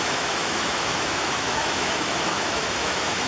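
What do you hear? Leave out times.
Loud, steady rushing of a waterfall pouring into a pool.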